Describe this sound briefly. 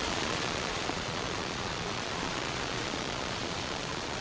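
Mountain stream rushing over rocks in a gorge below.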